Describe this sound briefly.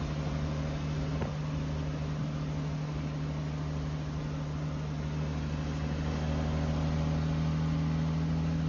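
International truck's diesel engine heard from inside the cab, pulling steadily under load.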